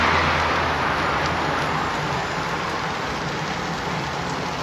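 Chicken wings sizzling over a charcoal grill: a steady hiss and crackle of fat dripping onto the coals, louder at first and easing off, with a low hum underneath.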